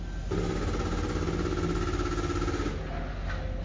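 An air-powered shop tool runs in one steady, rapid burst of about two and a half seconds, starting about half a second in. A short sharp clank comes near the end.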